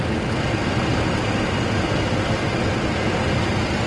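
Steady cockpit background noise in a parked Boeing 737-800: an even rush of ventilation and equipment running, heaviest in the low end, with nothing else standing out.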